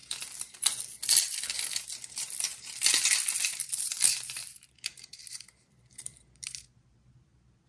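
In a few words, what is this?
plastic packaging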